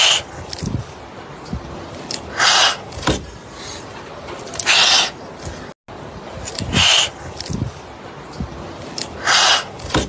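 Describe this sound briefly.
Frightened tabby kittens hissing defensively.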